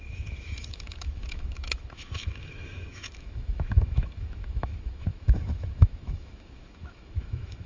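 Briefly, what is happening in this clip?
Low, uneven rumble of wind and water lapping around a small boat's stern, with a few sharp knocks of gear being handled.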